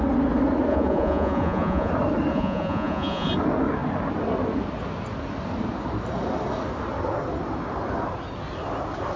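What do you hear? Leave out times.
Jet noise of an F-16 fighter flying a display overhead: a steady rumble that grows louder and rougher.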